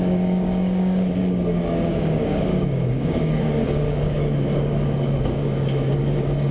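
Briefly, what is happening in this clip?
Race car engine heard from inside the cockpit, running at high, steady revs.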